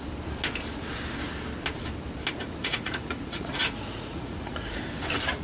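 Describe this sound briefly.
Soldering iron tip being wiped and poked in a damp-sponge tip cleaner: irregular light clicks and scratches as the tip works against the sponge and its holder.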